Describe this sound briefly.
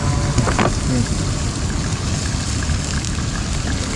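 Steady low outdoor rumble.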